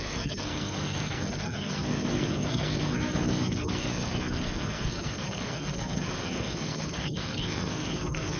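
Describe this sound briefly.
Steady, unbroken high-pitched drone of a summer insect chorus, crickets or cicadas.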